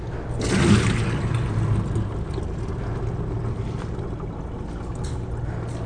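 Soaking water poured off a stainless steel bowl of mung beans through a wire-mesh strainer into a steel sink. The pour starts about half a second in, is loudest there, and then thins to a trickle and drips.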